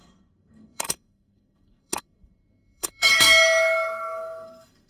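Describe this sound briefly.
A few sharp clicks and knocks as a door is opened.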